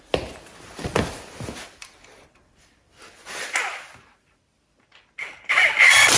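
Short clicks and knocks of metal parts and tools being handled at a motorcycle's front wheel hub, with a brief noise about three and a half seconds in and a louder, longer noise from about five and a half seconds in.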